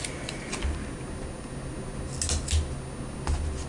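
A few short, light clicks and crackles of paper planner stickers being peeled from their sheet and handled.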